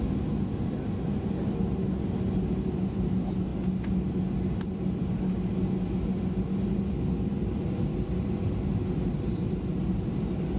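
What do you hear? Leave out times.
Cabin noise of a Boeing 737-800 heard from a window seat beside the engine: its CFM56-7B turbofans and the airflow make a steady loud rush with a constant low hum as the jet descends on approach.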